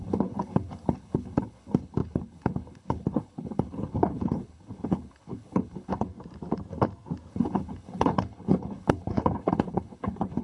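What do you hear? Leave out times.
Handling noise from a camera mounted on a tall extended pole as it is swung about: a dense run of irregular clicks, knocks and rubbing over a low rumble.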